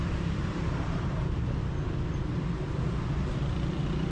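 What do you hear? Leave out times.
City street ambience: a steady low hum of road traffic.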